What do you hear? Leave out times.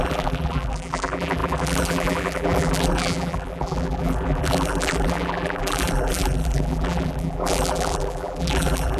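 Close-range small-arms fire: rifle shots one after another, single shots mixed with rapid bursts, with no pause between them.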